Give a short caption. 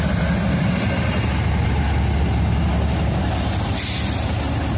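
Double-stack container freight train rolling past close by, wheels on rails making a steady loud rumble and clatter.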